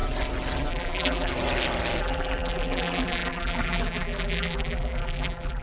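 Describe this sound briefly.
Fiat G.46 trainer's inverted inline-six piston engine and propeller droning in flight.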